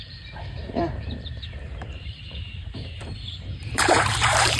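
Lake water splashing about four seconds in, a sudden hiss-like burst lasting about a second, as a fish or something is dropped into the water beside the boat.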